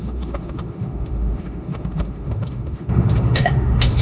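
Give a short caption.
A spoon clinking and scraping against a glass jug during eating.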